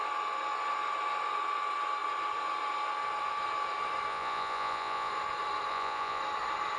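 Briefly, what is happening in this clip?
Electric drive motors and gearboxes of an RC tracked dumper whining steadily as it crawls up a trailer ramp, with a few light clicks.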